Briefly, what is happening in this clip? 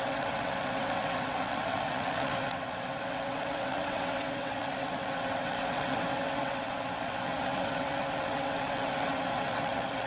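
Small farm tractor's engine running steadily at one constant speed, its pitch holding level throughout.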